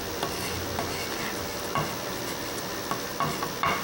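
Oil pastel rubbing across paper in coloring strokes, a faint scratchy sound, with a few light clicks of the stick against the paper and table.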